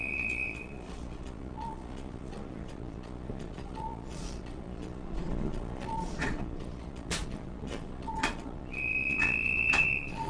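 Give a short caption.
Interior warning tones of a mid-size city bus standing at a stop with its engine idling.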